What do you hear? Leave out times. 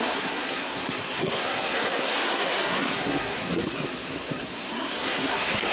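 Small sea waves breaking and washing up a sand-and-pebble beach.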